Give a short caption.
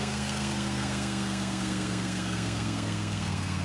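Ural-375 truck's V8 engine working hard under load on a hill climb.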